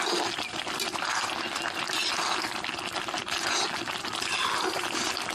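Thick pea-and-onion gravy simmering in a pot over a wood fire, a steady bubbling with scattered small pops and clicks.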